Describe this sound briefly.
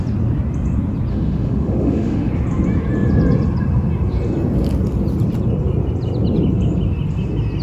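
Wind rumbling on the microphone in a garden, with faint bird chirps in the background.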